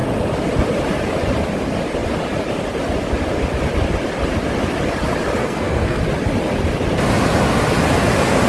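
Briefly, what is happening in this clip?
Ocean surf washing steadily onto a beach.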